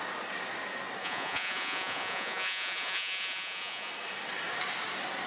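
A few sharp knocks of hockey sticks striking the ball and each other in a unicycle hockey game, over the steady echoing noise of a large hall. The loudest knock comes a little over a second in.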